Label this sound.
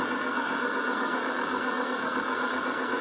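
RC truck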